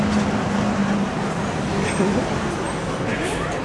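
Street noise with a vehicle engine running, a steady hum that fades after the first second, and indistinct voices in the background.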